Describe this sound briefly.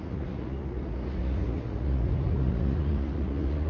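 Subway train approaching on elevated track, not yet in view.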